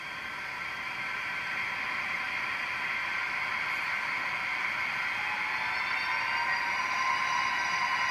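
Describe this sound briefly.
Sound decoder of a TRIX model of the ČD class 380 (Škoda 109E) electric locomotive playing its traction whine as the model runs: several tones rise in pitch as it pulls away, hold steady.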